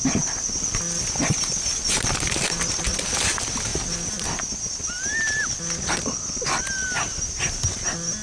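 Fell terriers snuffling and scrabbling at a den hole in a rotten stump, with scattered scratching clicks and two brief high whines, as the dogs work at a hidden animal they cannot reach.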